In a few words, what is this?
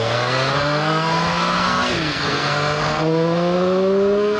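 motorcycle engine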